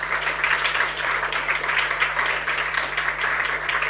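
Audience applauding: many people clapping together at an even level.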